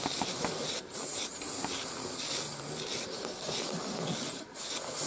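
Metal stripping knife scraping and plucking the wiry coat on a miniature schnauzer's skull in quick short pulls, with one louder stroke about a second in.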